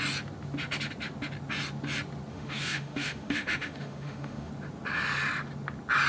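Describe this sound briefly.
Black marker pen scratching across a shikishi board in quick sketching strokes, mostly short flicks with a few longer strokes, over a low steady hum.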